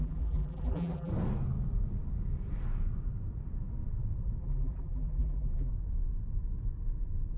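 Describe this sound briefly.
A car driving: a steady low road and engine rumble, with a few brief hissing swells.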